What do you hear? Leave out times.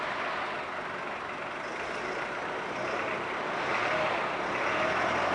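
Forklift engine running while the paper roll clamp attachment is worked, rotating the clamp arms.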